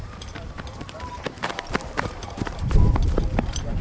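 Running footsteps on grass with sharp clacks, typical of the metal coupling heads on rolled fire hoses knocking as they are carried, among background voices. A loud low rumble comes in near the end.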